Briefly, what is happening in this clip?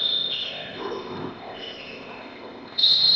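Basketball game on a hardwood gym floor: sneakers squeaking, a ball bouncing and players' voices.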